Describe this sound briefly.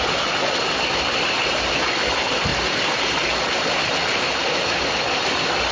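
Bobst Vision Fold folder-gluer running.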